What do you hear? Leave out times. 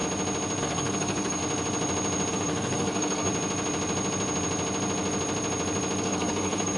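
Gorenje front-loading washing machine in its final spin, the drum turning at a steady high speed: a constant high whine over the steady hum of the motor and drum.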